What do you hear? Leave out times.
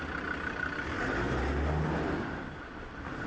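Road traffic: cars passing close by one after another, each rising and fading, with tyre hiss on a wet road.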